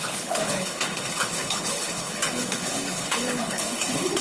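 Fried rice sizzling on a steel teppanyaki griddle as a chef chops and scrapes through it with a metal spatula, with frequent sharp clicks of the spatula on the hotplate over a steady hiss.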